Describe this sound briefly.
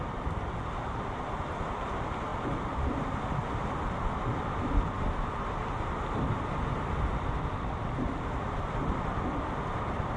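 Heavy, wind-driven storm rain pouring down, with strong gusts buffeting the microphone in a loud, steady rush.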